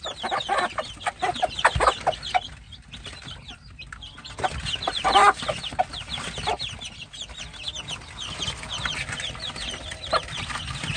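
Native Korean chicks peeping continuously in many short high chirps as they scramble for cooked rice, with a few lower clucks from the mother hen.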